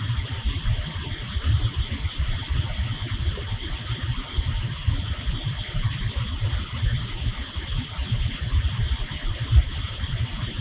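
Steady shop background noise: an uneven low rumble under a constant hiss, with no distinct clicks or strikes.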